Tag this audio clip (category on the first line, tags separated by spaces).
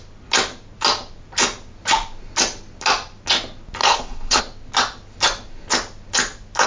Sound effects > Human sounds and actions
individual FR-AV2 person experimental Alien original applause solo-crowd XY single Tascam NT5 indoor Rode weird alternate